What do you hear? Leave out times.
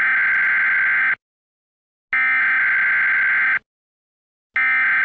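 Emergency Alert System tones.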